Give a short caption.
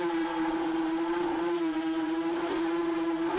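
Brushless motors and propellers of a ZMR 250 racing quadcopter (Sunnysky 2207 2100 kV) heard from its onboard camera.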